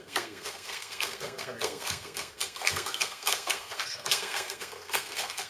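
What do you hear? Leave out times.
Stiff paper and cardboard crackling and rustling in a dense run of irregular sharp clicks as a rolled paper tube is pressed and worked by hand on a cardboard sheet.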